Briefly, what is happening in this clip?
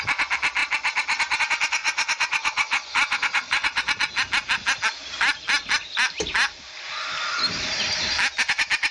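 Common shelducks calling.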